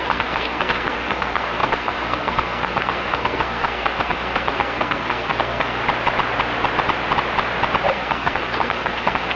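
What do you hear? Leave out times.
Roe deer drinking close to the microphone.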